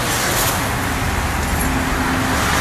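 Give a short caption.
Steady low background rumble.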